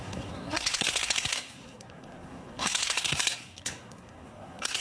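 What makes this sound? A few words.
airsoft gun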